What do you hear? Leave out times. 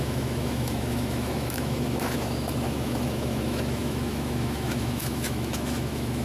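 A steady low hum made of several even tones, like a fan or other running machine, with a few faint clicks and light taps from handling a loudspeaker's cone and frame.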